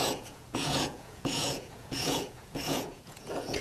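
Polishing paper on a stick rubbed back and forth over the tip of a metal bezel-setting burnisher: a rasping stroke about every 0.7 s, five or six in all. This is the fine smoothing of the tip after sanding, readying it for a high polish.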